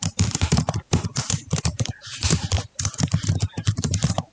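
Typing on a computer keyboard: a quick, uneven run of key clicks as a line of text is typed.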